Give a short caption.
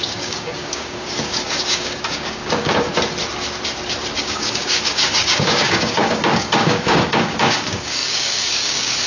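A stiff brush scrubbing a stamped-steel automatic transmission oil pan in a solvent parts washer, in rapid back-and-forth strokes.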